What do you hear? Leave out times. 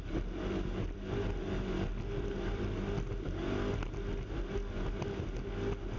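Offshore powerboat's race engines running hard at high speed in a steady, loud drone. Many short thumps and buffets break through it.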